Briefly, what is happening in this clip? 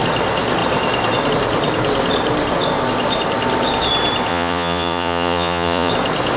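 Wet-mop making machine running steadily, its industrial sewing heads stitching tape across rows of mop yarn: a fast, even clatter over a constant whine.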